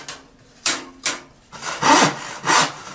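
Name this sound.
hand saw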